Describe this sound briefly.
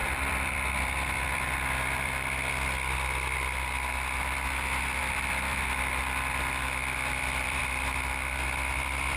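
Simonini two-stroke paramotor engine running steadily in flight.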